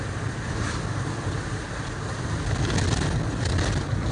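Car driving on a rough dirt road, heard from inside the cabin: a steady low rumble of engine and tyres, with a few faint knocks.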